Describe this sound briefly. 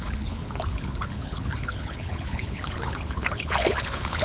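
Water sloshing and splashing as a dense crowd of fish churns at the surface of a pond, gulping and slapping the water, with many short sharp splashes and pops over a steady low rumble.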